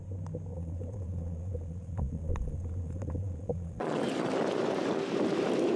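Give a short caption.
Muffled underwater sound picked up by a GoPro in a submerged bottle fish trap: low rumbling with irregular knocks and bumps.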